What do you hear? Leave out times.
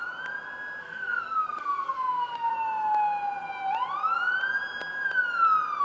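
Ambulance siren wailing as the ambulance approaches. Each cycle rises quickly, holds briefly.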